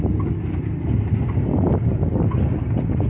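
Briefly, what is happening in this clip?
A carriage horse's hooves clip-clopping on the street as it pulls the carriage, a run of uneven knocks over a steady low rumble.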